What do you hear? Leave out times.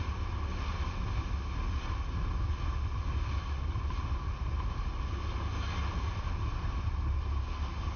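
Jet boat under way: a steady engine drone with a constant whine, water rushing past the hull, and heavy wind buffeting on the microphone.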